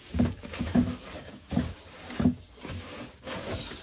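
Rummaging in a cardboard shipping box and its packing: rustling with several dull knocks as a long wooden board is worked loose.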